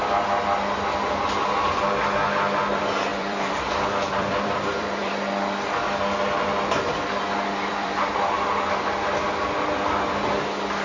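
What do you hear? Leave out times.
Electric hand mixer running steadily, its beaters churning a thick mixture in a stainless steel bowl: a constant motor hum with a few faint ticks.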